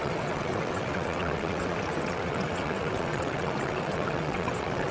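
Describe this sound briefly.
Steady rain: an even hiss of falling water, with a few sharper drop ticks now and then.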